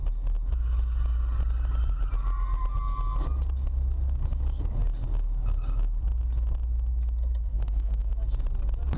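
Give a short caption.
Car interior driving noise picked up by dashcams: low engine and road rumble.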